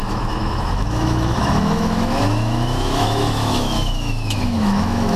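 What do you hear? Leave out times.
Two-stroke Detroit Diesel 4-53 engines heard from inside the cab under way.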